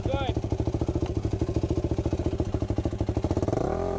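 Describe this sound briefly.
Dirt bike engine heard up close from the rider's helmet camera, running loudly and revving up and down repeatedly while riding a rough dirt trail.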